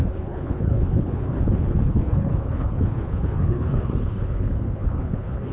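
Wind buffeting the microphone outdoors, a low irregular rumble, with faint traffic-like background noise.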